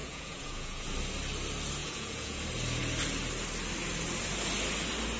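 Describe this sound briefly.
A car's engine running at low speed as it reverses and pulls away: a steady low hum with a hiss over it, and a couple of small clicks.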